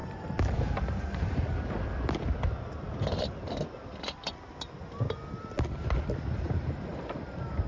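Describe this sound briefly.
Fireworks going off with repeated sharp bangs throughout. Over them a siren sounds.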